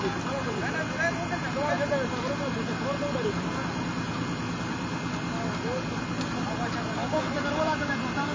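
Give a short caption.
An engine running steadily at a constant speed, with several men's voices talking over it.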